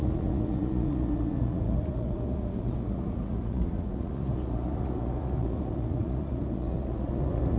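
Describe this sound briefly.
BMW F30 330i's turbocharged four-cylinder engine, heard from inside the cabin while being driven hard uphill. Its note rises and falls again and again as it accelerates and changes gear, over steady road rumble.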